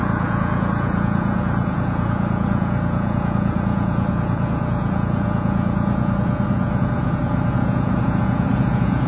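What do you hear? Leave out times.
A vehicle engine idling close by, a steady low drone that does not change.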